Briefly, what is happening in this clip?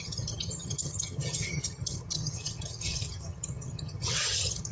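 Dog eating chicken and egg noodles from a stainless steel bowl: faint, irregular wet licking and chewing clicks.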